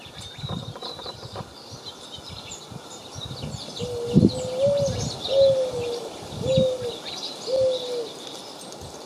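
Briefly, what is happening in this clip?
A dove cooing in three phrases of about five low notes each.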